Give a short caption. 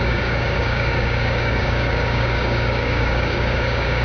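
Steady riding noise from an e-bike's drive motor, tyres and wind, with a constant low hum and no break or change in level.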